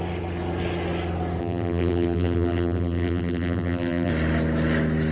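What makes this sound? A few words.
engine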